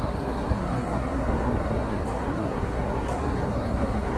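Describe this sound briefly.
Garden birds calling.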